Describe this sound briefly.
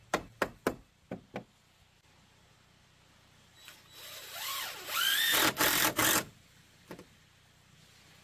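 A steel claw hammer driving nails into a lumber deck rail: two runs of sharp blows, each run speeding up as the nail goes home.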